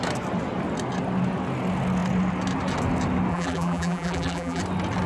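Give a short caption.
Steady road traffic noise.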